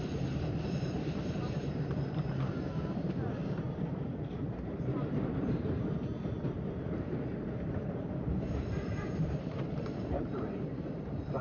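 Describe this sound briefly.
MBTA Red Line subway train running through a tunnel, heard from inside the car: a steady low rumble of wheels on rail.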